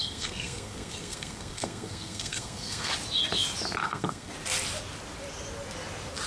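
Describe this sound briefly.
Small metal pump parts being handled on a rubber mat.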